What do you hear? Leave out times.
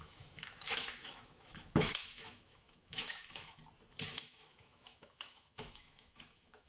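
Clear slime being stretched and squeezed by hand, giving irregular sticky clicks and small pops, a few of them sharper.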